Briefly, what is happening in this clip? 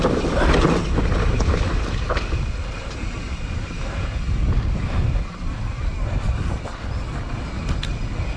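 Nukeproof Mega enduro mountain bike descending a rough dirt trail: tyre roar and the clatter of the bike over the ground, with wind buffeting the microphone.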